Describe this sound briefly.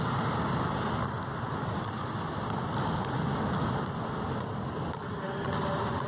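Steady, echoing gym noise with many irregular sharp taps and thuds: sneakers striking the court and basketballs bouncing on it.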